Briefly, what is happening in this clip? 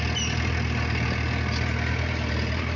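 Heavy construction machinery's diesel engine running steadily with a low, even drone.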